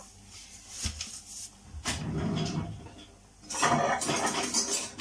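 Knocks and rattling of metal kitchenware as a lower cupboard is rummaged through for a sieve, with a louder clatter over the last second and a half.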